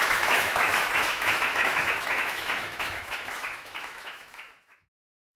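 Audience applauding, with many hands clapping, dying away about four and a half seconds in.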